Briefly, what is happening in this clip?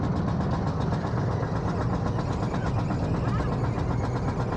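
Roller coaster train climbing the lift hill: a steady mechanical rattle and clatter from the lift and the train's wheels on the track.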